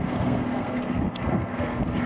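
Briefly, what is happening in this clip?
A pontoon boat's outboard motor runs at a steady cruising speed.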